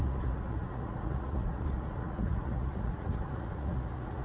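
A car driving: steady low road and engine rumble as picked up by a dashcam. A sudden, louder noise starts right at the end.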